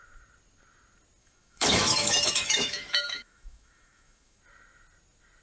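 A sudden loud crash like shattering glass, starting about one and a half seconds in, with bright ringing fragments. It lasts about a second and a half and cuts off sharply.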